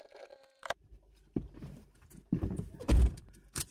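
A series of knocks and clunks inside a car, with one heavy thump about three seconds in.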